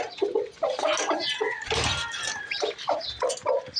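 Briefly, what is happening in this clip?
Chickens clucking.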